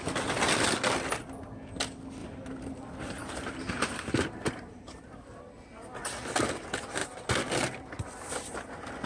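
Hot Wheels blister packs, plastic bubbles on cardboard cards, being rummaged through by hand and rustling and clacking against one another. A rustle comes first, then a string of sharp clacks through the second half.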